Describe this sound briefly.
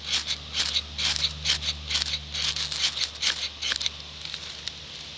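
Ferro rod (fire steel) struck again and again with a striker.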